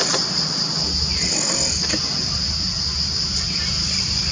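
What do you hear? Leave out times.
Steady, high-pitched drone of insects in the surrounding vegetation, with a few faint clicks and rustles.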